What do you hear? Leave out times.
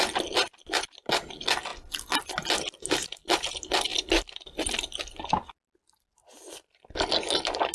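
Close-miked chewing of crisp food.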